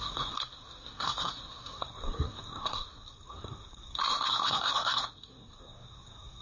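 Airsoft rifle firing: a few single sharp clicks early, then about halfway through a rapid burst of about seven shots lasting a second, the loudest sound.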